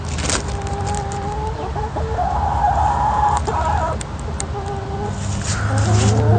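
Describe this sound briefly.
Hens clucking and calling, a run of drawn-out calls that bend up and down in pitch.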